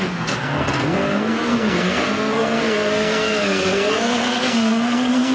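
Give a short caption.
Rally car engine revving hard, its pitch climbing and dropping again and again as the driver shifts gears and lifts off the throttle.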